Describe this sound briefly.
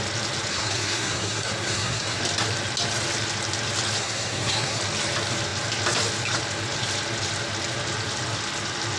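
Chicken and potato stew simmering in sauce in a wide pan, a steady bubbling hiss with a low hum underneath.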